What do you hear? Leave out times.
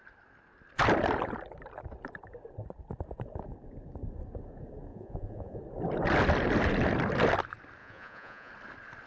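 River water splashing and sloshing close to the microphone.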